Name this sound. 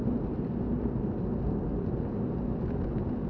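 car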